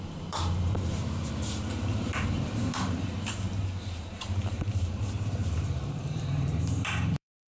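Kitchen handling noise over a low pulsing hum, with a few sharp clinks and knocks of utensils on steel cookware. After a brief break about seven seconds in comes a steady hiss of sliced raw banana frying in oil for banana chips.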